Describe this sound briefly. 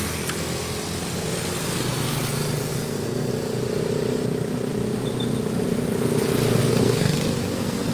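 Street traffic: motorcycle and car engines running steadily as vehicles pass close by.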